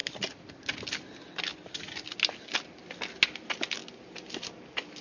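Irregular sharp clicks and crunches, several a second, from footsteps and handling of the camera while climbing a stairway, over a faint low steady hum.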